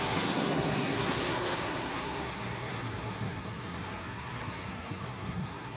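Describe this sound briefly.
Road traffic.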